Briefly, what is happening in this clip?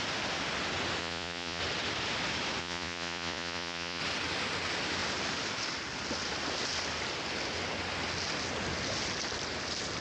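Sea surf breaking and washing up a sandy beach: a steady rush that swells brighter now and then as waves run in.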